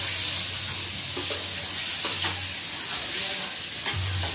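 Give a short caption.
Meat and masala sizzling as they fry in an aluminium pot, while a metal ladle stirs them, knocking and scraping against the pot several times.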